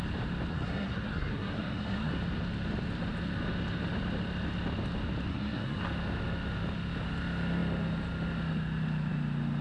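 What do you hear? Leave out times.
ATV engine running steadily as the quad rides along a dirt trail.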